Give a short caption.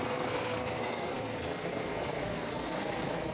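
Rescue helicopter hovering overhead during a long-line rescue, its rotor and turbine running steadily.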